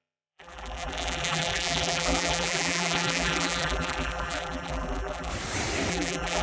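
Sea waves breaking on a sandy beach and washing up the shore, with wind buffeting the microphone. The sound starts about half a second in and swells and eases with the surf.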